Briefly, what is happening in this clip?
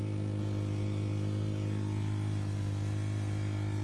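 Tohatsu 3.5 hp four-stroke single-cylinder outboard motor running steadily under way, pushing a small boat. It holds a constant low, even hum.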